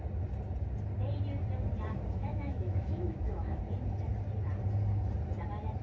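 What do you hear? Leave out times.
Sapporo streetcar A1100 'Sirius' low-floor tram running, heard from inside the car: a steady low rumble of wheels on rail and running gear.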